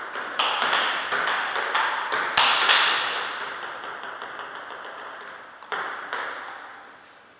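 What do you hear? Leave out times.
Table tennis rallies.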